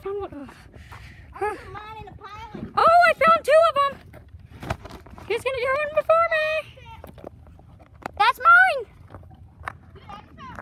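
High-pitched child's voice making wordless excited calls and squeals, some short and a few held for about a second, with scattered short clicks of handling.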